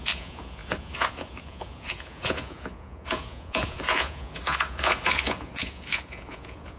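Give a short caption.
Ratchet and click-type torque wrench clicking as intake manifold bolts are tightened to 20 newton metres: a string of sharp, irregular metallic clicks, some in quick pairs.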